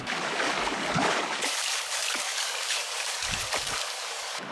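River water lapping and gurgling close to the microphone, with splashing from a person wading into the pool and swimming off.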